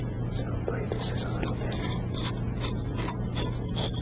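A man whispering softly close to the microphone in short, broken fragments, over a steady low hum and hiss from a cheap, noisy recorder.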